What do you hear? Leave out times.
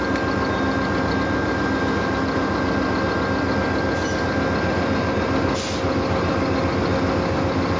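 VIA Rail passenger train #64 pulling out, its diesel engine throbbing under power with a steady whine over it as the cars roll past.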